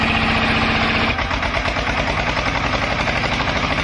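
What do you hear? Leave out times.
Eicher 242 tractor engine running steadily under load, pulling a trolley of earth with its rear wheels bogged in mud.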